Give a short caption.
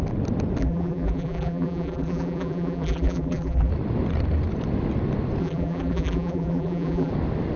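Steady engine and road noise of a vehicle driving on a highway.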